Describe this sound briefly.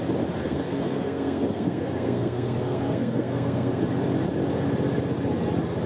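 Airboat's engine and large air propeller running steadily at cruising speed.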